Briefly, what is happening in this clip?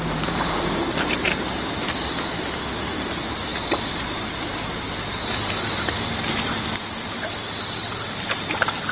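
Steady rush of flowing river water under a thin, steady high tone, with scattered clicks and rattles of fishing gear being handled.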